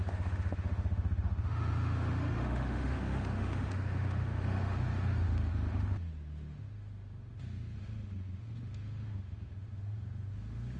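Small quad ATV engine running close by, its pitch stepping up about one and a half seconds in as it is throttled. The engine drops to a quieter run a bit past halfway and comes back loud near the end.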